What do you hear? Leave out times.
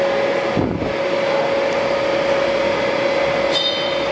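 Two-layer blown film extrusion line running: a steady machine drone with a constant mid-pitched hum.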